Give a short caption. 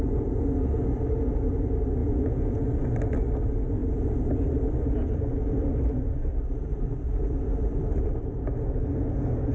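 Wind rushing over the camera microphone of a bicycle ridden at race speed in a criterium, a steady loud rumble with road and tyre noise underneath.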